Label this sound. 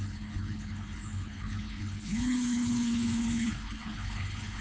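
motor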